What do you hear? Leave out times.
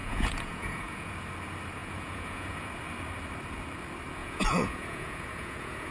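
Steady hiss with a few sudden bumps and knocks from handling the fishing rod that the camera is mounted on.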